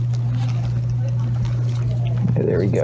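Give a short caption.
A steady low hum with faint, soft handling noises over it; no distinct event stands out.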